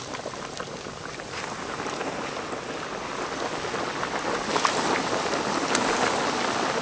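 Noodle dough deep-frying in a large wok of hot oil: a steady sizzle and crackle of bubbling oil that grows a little louder past the middle, with a couple of sharper pops.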